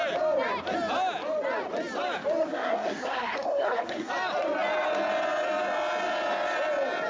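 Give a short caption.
Crowd of mikoshi bearers chanting in rhythm as they carry a portable shrine, many voices shouting the same short call over and over.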